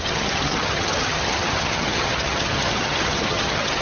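Steady, even hiss of falling rain.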